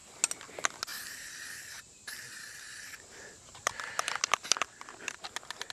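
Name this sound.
spray paint can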